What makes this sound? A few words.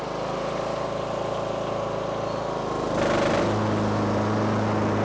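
lawn tractor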